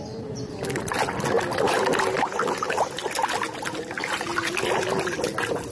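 Muddy water splashing and sloshing in a plastic tub as a hand scrubs a plastic toy camel under the water, with irregular splashes and drips starting about half a second in.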